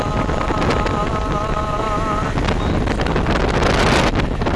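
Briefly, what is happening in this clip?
Heavy wind buffeting the microphone of a camera in a moving vehicle: a loud, steady rush and low rumble.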